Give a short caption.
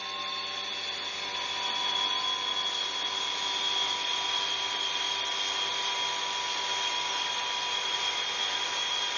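Refrigeration vacuum pump running steadily with a whining tone, evacuating an R290 hydrocarbon refrigeration system through a manifold gauge set.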